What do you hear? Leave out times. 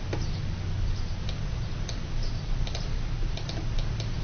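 Scattered, irregular clicks of a computer keyboard and mouse being worked, over a steady low hum.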